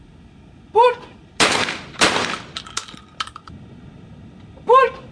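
A shouted "Pull!" about half a second in, followed by two shots about half a second apart from a Baikal semi-automatic 12-gauge shotgun, each ringing out briefly. About four seconds later comes another shouted "Pull!" and a single shot near the end.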